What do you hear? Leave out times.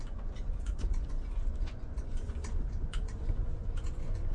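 Steady road and engine rumble inside the cab of a moving Mercedes van, with scattered light clicks and rattles.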